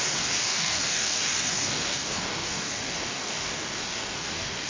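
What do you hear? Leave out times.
Almond shelling and cleaning machinery running with kernels pouring over a sorting chute: an even hiss with no clear pitch that slowly dies away.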